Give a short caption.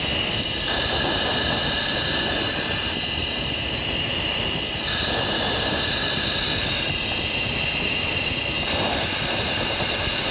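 Steady F-16 cockpit noise: engine and air rush with a constant high whine. Over it.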